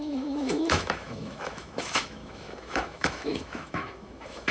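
About half a dozen sharp knocks and taps as a fat-bike tire is worked off its rim and handled, the loudest near the end, after a short wavering whine at the start.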